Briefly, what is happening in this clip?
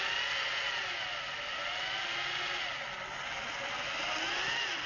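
Hyundai 20 mm SDS Plus rotary hammer running with a twist bit boring into a wooden board. Its motor whine rises and falls in pitch as the load on the bit changes.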